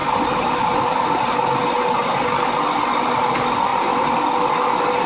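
Steady running noise of a car heard from inside the cabin: engine hum and road noise, with a constant faint whine.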